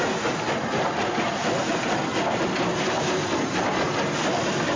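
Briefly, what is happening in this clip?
Three-cylinder Southern Railway West Country class steam locomotive 34053 Sir Keith Park approaching and passing close by under steam, its exhaust hissing. The sound grows steadily louder as it draws near.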